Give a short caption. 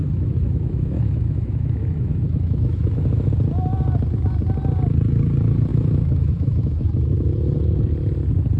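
Dirt bike engine running steadily at road speed, with wind rushing over the microphone.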